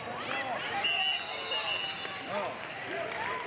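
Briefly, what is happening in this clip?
Basketball being dribbled on a wooden court amid the constant hubbub of many voices in a large hall.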